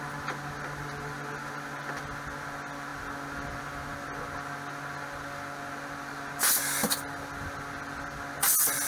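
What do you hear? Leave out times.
Air-Lift venturi vacuum bleeder on compressed air.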